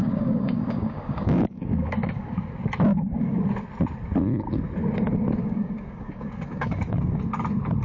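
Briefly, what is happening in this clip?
Underwater sound in a swimming pool during an underwater hockey game: a muffled, shifting rush and gurgle of water around the submerged microphone, with many short sharp clicks and knocks scattered through it.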